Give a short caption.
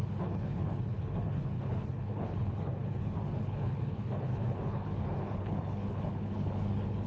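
Steady running noise of a Yamagata Shinkansen E3-series train heard from inside the passenger cabin: a continuous low hum with wheel and track rumble as it runs along at speed.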